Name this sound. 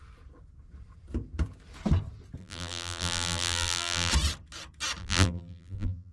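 impact driver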